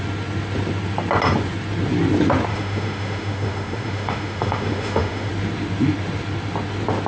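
A metal spoon clinking and scraping against a glass bowl as flour is stirred, in irregular clinks, with the loudest about one and a half seconds in and a quick run of small clinks near the end.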